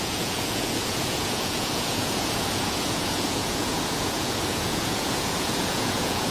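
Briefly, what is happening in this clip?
Waterfall water rushing and foaming over sloping rock slabs.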